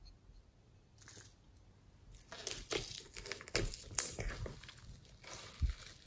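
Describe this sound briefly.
Slime being kneaded and mixed with foam beads in a glass dish: irregular crackling and popping with sticky squishing.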